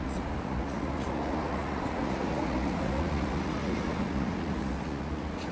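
Road traffic passing on a busy road: a steady rush of engines and tyres with a low engine hum, swelling a little in the middle.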